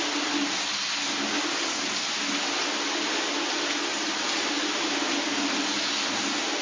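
Garden hose spraying a firm jet of water onto a car's bonnet, steady and unbroken.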